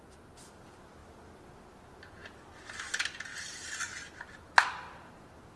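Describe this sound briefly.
Paper towel rustling and a metal oil dipstick scraping in and out of its tube in several short bursts.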